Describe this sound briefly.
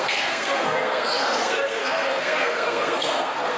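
Basketball dribbled on a hardwood gym floor over steady crowd chatter in a large gym.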